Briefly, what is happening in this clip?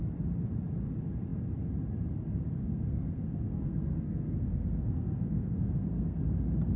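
Steady, deep cabin roar inside an Airbus A321 airliner on descent.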